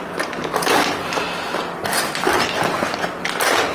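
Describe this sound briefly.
A small knife cutting along the edge of the board lid on an aluminium foil takeaway tray: scratchy scraping and foil crinkling, with a few sharper strokes.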